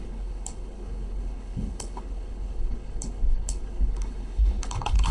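Computer mouse clicking: single sharp clicks about a second apart, then a quick run of clicks near the end.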